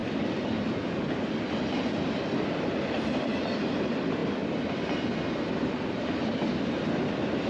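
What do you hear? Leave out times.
Double-stack intermodal freight train rolling past close by: the steady, loud rolling noise of steel wheels on rail as the container-laden well cars go by.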